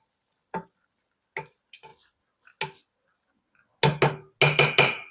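Wooden spoon knocking against a stainless-steel pot while stirring rice: a few single, spaced taps, then from about four seconds in a quicker run of louder knocks.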